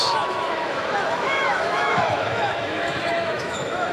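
Basketball game sound on a hardwood court: short sneaker squeaks over a steady wash of arena crowd noise.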